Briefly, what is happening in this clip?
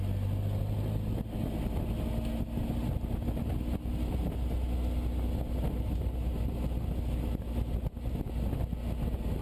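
Nissan D21 Hardbody pickup's engine running hard through an autocross run, pitch changing with throttle and gears.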